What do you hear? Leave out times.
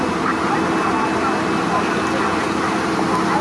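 Steady din of fire engines running at a fire scene, with indistinct voices in the background.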